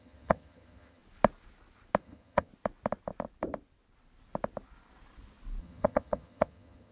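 An irregular series of short, sharp knocks and clicks, bunched most closely about two and a half to three and a half seconds in, over a faint low hum.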